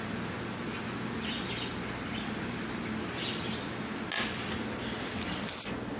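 Pet parakeet chirping faintly a few times in the background. About four seconds in comes a sharp click, and near the end a brief, louder scraping rustle of handling close to the microphone.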